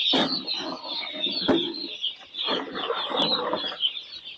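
A large crowd of newly hatched chicks peeping together in their delivery boxes, a dense high chirping, with a couple of sharp knocks.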